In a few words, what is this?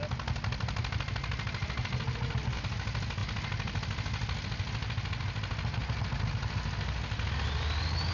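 tractor engine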